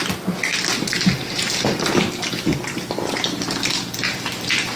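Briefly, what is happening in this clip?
A dog chewing a chicken leg, its teeth crunching and clicking on the bone in irregular bites.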